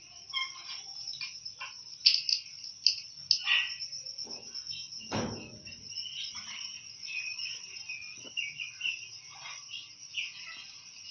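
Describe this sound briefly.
Crickets trilling steadily at a high pitch.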